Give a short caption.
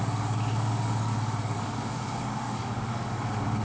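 Diesel engine of a heavy Mitsubishi Fuso logging truck laden with timber, running as it comes down a steep, rough descent.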